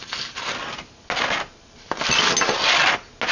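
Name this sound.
foam scraping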